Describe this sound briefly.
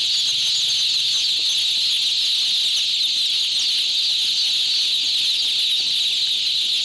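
Massed peeping of hundreds of day-old male chicks packed in ventilated cardboard chick boxes: a dense, continuous high chirping with no let-up, over a low steady hum.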